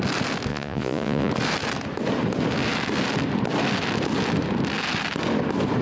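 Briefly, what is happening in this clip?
Aerial fireworks display.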